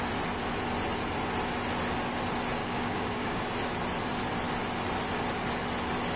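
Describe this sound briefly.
MAN B&W auxiliary diesel generator engine running loud and steady while its speed is raised toward the overspeed trip.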